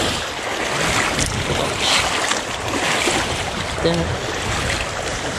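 Rushing river water with wind rumbling on the microphone; a short pitched sound about four seconds in.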